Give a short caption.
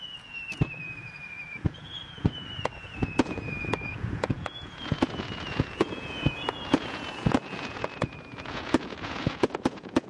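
Aerial fireworks shells launching and bursting in quick succession.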